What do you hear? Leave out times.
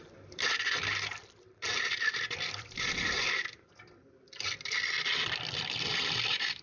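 A stream of water splashing onto a toy car stuck in a stainless steel sink drain and rushing down the drain, in several spells broken by short pauses.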